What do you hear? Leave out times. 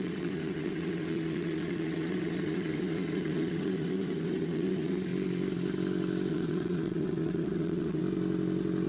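Motorcycle engine idling steadily through an SC Project S1 slip-on exhaust.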